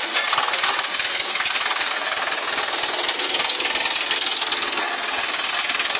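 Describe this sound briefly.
Industrial wood chipper rated 5–8 t/h running and chipping branches fed in on its conveyor.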